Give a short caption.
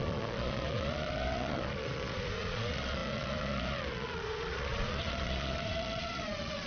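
FPV quadcopter drone's motors whining in flight, several tones close together whose pitch rises and falls with the throttle.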